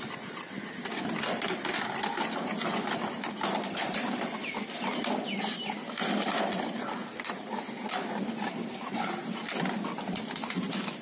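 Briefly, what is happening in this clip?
Rottweiler puppy gnawing a plastic bottle: irregular crackling and clicking of crushed plastic throughout.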